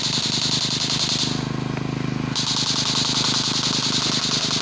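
Airsoft electric rifle firing full-auto in two long bursts, a rapid, even stream of clicks with a pause of about a second between them.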